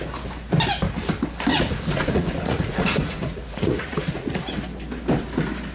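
Six-week-old Labrador Retriever puppies growling in play: a string of short, irregular growls and small noises, the loudest about half a second in and again near one and a half, two and a half and three and a half seconds in.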